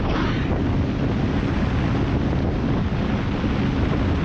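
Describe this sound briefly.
Steady rush of wind buffeting the microphone and water spraying as a barefoot water skier skims across the lake, over a faint low steady hum from the towboat's engine.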